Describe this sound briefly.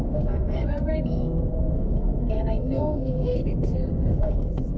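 Steady low rumble of road and engine noise inside a moving car's cabin, with a person's voice talking over it.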